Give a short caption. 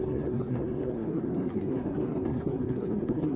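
Ride-on miniature railway train rolling along its track: a steady rumble of wheels on rail.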